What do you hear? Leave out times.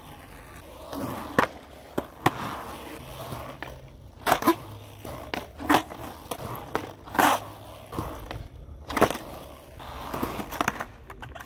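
Skateboard wheels rolling over concrete ramps, with repeated sharp clacks of the board and trucks at tricks and landings.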